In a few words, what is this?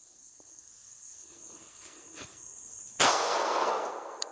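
pistol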